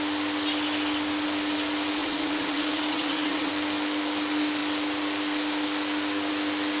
Romania - Electrical station on the side of the road
Recording electricity on the side of the road, cars pass by and a horse-drawn carriage.